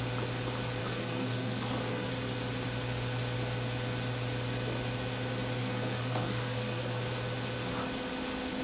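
Steady low electrical hum that stops about eight and a half seconds in, with a few faint ticks.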